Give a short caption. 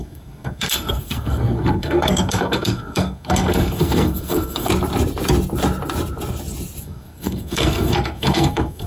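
Hand screwdriver undoing the screws that hold a hard drive in a Lenovo ThinkStation's steel drive cage.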